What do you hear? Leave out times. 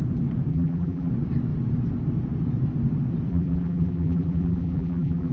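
Steady low roar inside the cabin of an Airbus A330-200 climbing after takeoff, engines and airflow heard from a seat over the wing.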